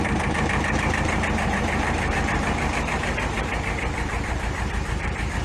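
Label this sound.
engine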